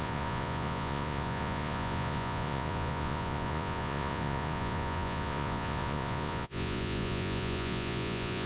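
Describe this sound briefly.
Case IH tractor engine running steadily under way in a corn field, with a combine harvesting close ahead.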